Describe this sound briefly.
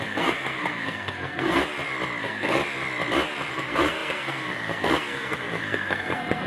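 Honda H100S CDI motorcycle's small single-cylinder four-stroke engine running and being revved.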